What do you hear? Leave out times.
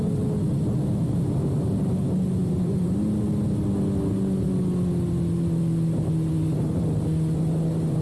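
2006 Suzuki GSX-R1000's 999 cc inline-four running through a full carbon/titanium Yoshimura exhaust, heard from the rider's seat at a steady cruise. The engine note eases down and climbs back several times with the throttle, under steady wind and road noise.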